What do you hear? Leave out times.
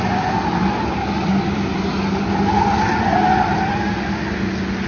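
A pack of endurance race cars, Ford Crown Victorias among them, running at speed around a short track, their engines rising and falling as they pass, with tyres squealing in the turns.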